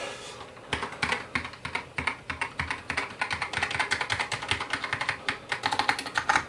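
MacSense USB keyboard's keys pressed one after another in a quick run of keystroke clacks, several a second, starting about half a second in: a key-by-key test of the repaired keyboard across the number row and top letter row.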